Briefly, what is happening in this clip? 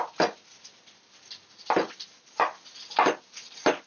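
Kitchen knife roughly chopping crushed cucumber pieces on a wooden cutting board. The blade makes about a dozen uneven knocks on the board.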